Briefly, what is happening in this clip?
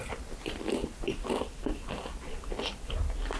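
Someone eating croffles (croissant waffles): a continuous, irregular run of crisp crunching bites and chewing.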